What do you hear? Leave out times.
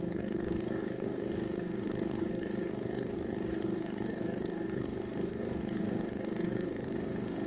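16mm film projector running: a steady mechanical hum with a fast, even flutter underneath, unchanging throughout.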